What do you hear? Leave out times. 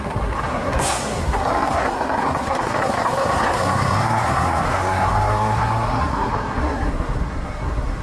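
Bus diesel engines running at a stop.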